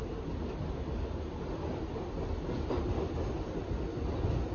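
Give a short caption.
NYC Subway R62A car pulling out and accelerating.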